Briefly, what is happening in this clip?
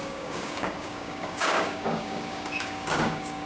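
Kitchen handling sounds over a steady hum of equipment.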